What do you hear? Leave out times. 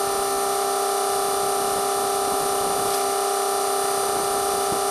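Compressed air from a portable air tank rushing through the hose and chuck into a tractor's front tyre: a steady whistling hiss that holds one pitch throughout.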